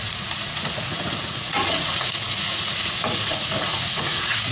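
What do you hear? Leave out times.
Diced chicken sizzling in a nonstick wok over a gas flame as a wooden spatula stirs it, with a few sharp knocks of the spatula against the pan.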